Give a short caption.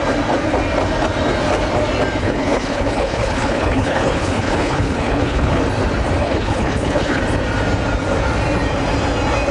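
Double-stack intermodal freight train's container well cars rolling past, a steady loud rumble of steel wheels on rail with faint steady tones riding above it.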